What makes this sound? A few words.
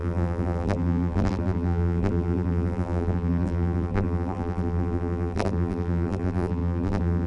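excavator engine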